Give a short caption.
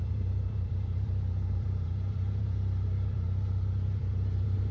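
CFMoto ZForce 950 side-by-side's V-twin engine running steadily while driving, heard from inside the cab as a loud low drone.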